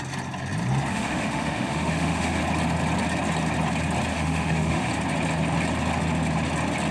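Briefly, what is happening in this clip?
Kubota rice combine harvester's diesel engine running steadily as it cuts and threshes rice.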